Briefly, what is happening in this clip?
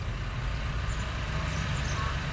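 Heavy diesel earthmoving machinery running steadily with a strong low hum.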